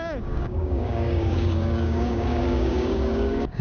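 Yamaha R15 V3 motorcycle engine running hard at high revs, its pitch rising slowly as it accelerates, with heavy wind and road rush. It stops abruptly near the end.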